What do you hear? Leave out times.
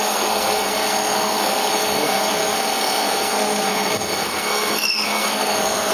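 Induction brazing heater running steadily: a constant electrical hum and whine with several steady tones, broken now and then by very brief cut-outs with a small chirp, while it heats the copper pipe joint inside its coil.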